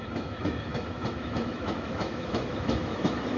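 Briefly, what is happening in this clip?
JR Kyushu Series 813 electric multiple-unit train running past.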